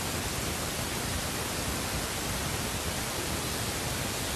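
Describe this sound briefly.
Steady, even hiss like static, spread evenly from low to high pitches and never changing in level.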